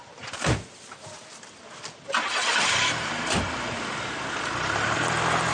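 A car door shuts, then a car engine starts about one and a half seconds in and runs steadily, with a second door shutting a second later, as the car drives off over gravel.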